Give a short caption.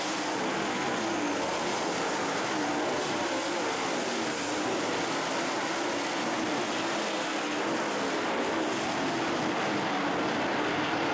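Several dirt late model race cars' V8 engines running at racing speed around a dirt oval, a loud, steady drone whose pitch wavers up and down as the cars pass and turn.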